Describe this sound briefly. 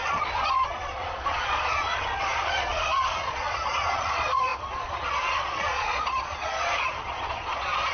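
A large flock of breeder chickens clucking continuously, many overlapping calls at once with no break.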